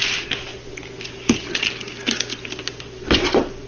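Hands working wreath materials: scattered light clicks and taps with a brief rustle of deco mesh, the loudest pair of taps near the end, over a steady low hum.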